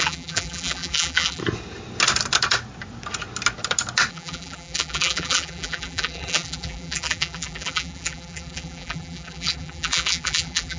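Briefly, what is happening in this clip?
Parts of a Metal Composite Zeta Plus Hummingbird action figure clicking and clacking as it is handled and folded into its Wave Rider mode. The clicks are small and irregular, with a few denser clusters as pieces are moved and snapped into place.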